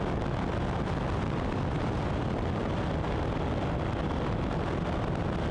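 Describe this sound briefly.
Formel Easter single-seater racing car at speed. Its engine note climbs slowly in pitch several times and drops back between climbs, under heavy wind noise on the microphone. The sound is very loud and flat throughout.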